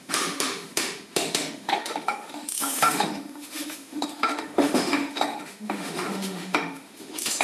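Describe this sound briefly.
Steel gearbox parts and hand tools clinking and knocking against the gearbox casing and a metal-topped workbench while a synchromesh gearbox's counter shaft and gears are fitted by hand: many irregular metallic clicks and knocks.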